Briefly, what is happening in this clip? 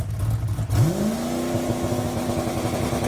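Drag-racing Chevy S-10 pickup's engine: a lumpy idle.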